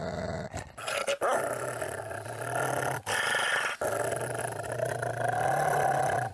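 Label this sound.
wolf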